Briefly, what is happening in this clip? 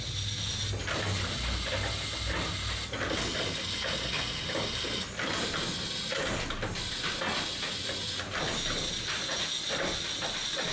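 Irregular clanks and clicks of hands and tools at work in a 1927 Ford Model T's engine bay.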